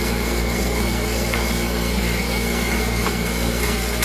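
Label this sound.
machine hum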